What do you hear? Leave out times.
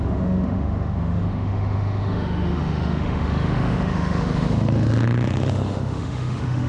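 Scania R580's V8 diesel engine driving past under power, a deep, steady exhaust note.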